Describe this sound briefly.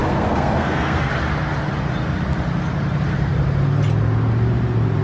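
Diesel locomotive of an approaching train running in the distance.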